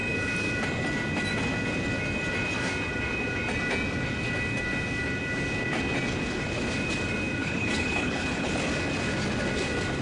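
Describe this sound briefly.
Double-stack intermodal freight train's loaded well cars rolling past: a steady rumble of steel wheels on rail with irregular clicking and clatter, and a steady high whine throughout.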